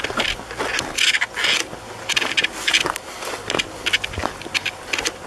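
Footsteps crunching and rustling through dry grass and dirt: an irregular run of short scratchy crackles.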